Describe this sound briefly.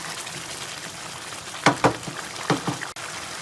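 Pulao rice bubbling at a boil in a wok of chicken stock as the water cooks down.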